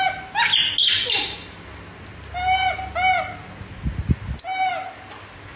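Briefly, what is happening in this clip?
Young macaques calling over and over: short, arched coo calls, often two or three in quick succession.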